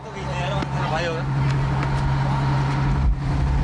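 Boat engine running with a steady low drone, fading in over the first half second. Faint voices sound over it about a second in.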